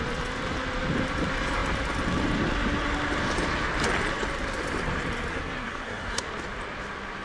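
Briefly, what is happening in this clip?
Riding noise from an Ecoxtrem Bison 800W electric scooter: a steady rumble of wind and tyres on paving.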